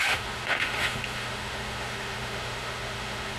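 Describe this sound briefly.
Sharp clicks and taps of small fishing-reel parts and tools being handled on a workbench during reassembly.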